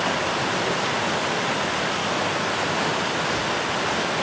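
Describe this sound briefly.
River rapids: white water rushing steadily, an even, unbroken noise.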